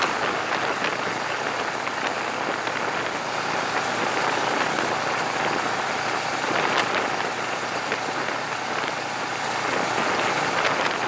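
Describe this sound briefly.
Wind rushing past a camera mounted on a moving motorcycle, with the motorcycle's engine running steadily underneath.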